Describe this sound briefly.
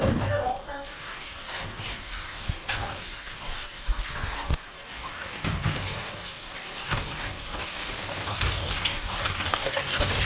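Scattered knocks and clatter of kitchen handling.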